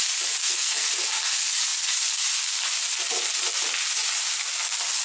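Cold cooked rice frying in oil in a wok over very high heat: a steady sizzle, with the irregular scrape and rustle of a spatula stirring and turning the rice.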